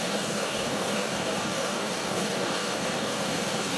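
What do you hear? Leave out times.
Columbia bench grinder running steadily while a bent steel-wire roasting-stick holder is held against its spinning wheel to clean off black grime.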